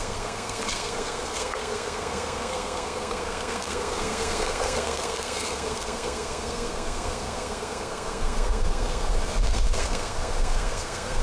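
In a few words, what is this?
honeybees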